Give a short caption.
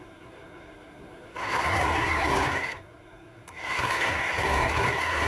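Cordless reciprocating saw cutting through the sheet metal and tubing of an air-conditioning condenser unit.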